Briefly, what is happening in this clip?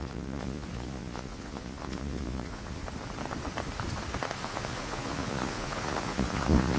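Thunderstorm: steady rain pattering throughout, with low rolling thunder rumbling underneath.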